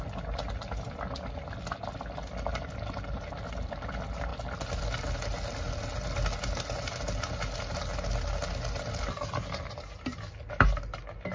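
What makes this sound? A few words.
cooking pot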